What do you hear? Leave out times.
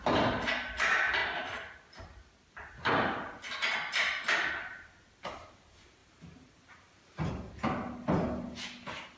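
Hand-pumped hydraulic ram of an engine crane, worked in bursts of quick strokes that squeak and click, with some metal knocks as the subframe shifts on its strap.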